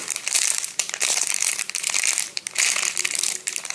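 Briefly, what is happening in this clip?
Clear plastic packaging of a squishy toy crinkling as it is handled and squeezed, in irregular bursts with a few short pauses.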